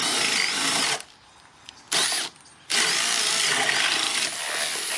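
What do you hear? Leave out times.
Cordless drill motor driving a 65 mm bit in high gear, in repeated stop-start runs.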